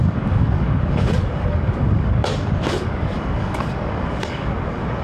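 Sharp slaps and swishes from a Bajiquan practitioner's hand strikes and loose white uniform as he works through the form: about half a dozen quick cracks at uneven intervals, over a low steady rumble.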